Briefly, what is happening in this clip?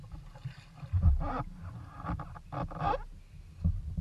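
Water splashing and sloshing against a Kawasaki Ultra 150 jet ski's hull as it is pushed off a gravel shore.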